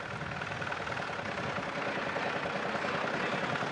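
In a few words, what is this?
tractor engine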